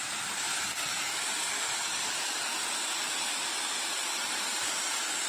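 Steady loud hiss of a 300-bar high-pressure washer's jet spraying water.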